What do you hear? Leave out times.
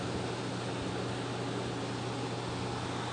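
Cabin noise inside a rubber-tyred NM-79 metro train running through a tunnel: a steady, even drone with a strong low hum.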